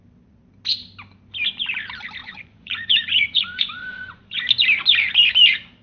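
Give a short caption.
Budgerigar chirping and warbling at its reflection in a mirror, in quick runs of short calls.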